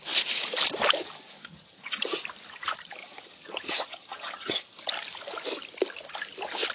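Honey badger splashing and sloshing in a shallow pool as it pushes a hinged tortoise under the water: a run of irregular small splashes and drips, a few louder than the rest.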